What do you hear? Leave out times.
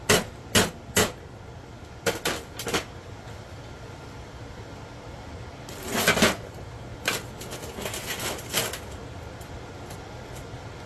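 Ball-peen hammer striking a freshly welded flat steel spring bar lying on a concrete floor.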